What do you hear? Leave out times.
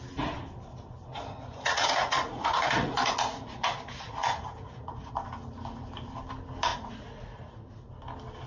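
Handling noise of a retractable body-measuring tape in its round plastic case: scattered clicks and small rattles.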